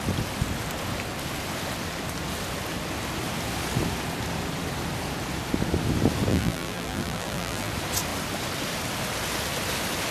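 Flood-stage river water rushing and churning past a hydro dam, a steady wash of noise. A few low bumps on the microphone come about five to six seconds in.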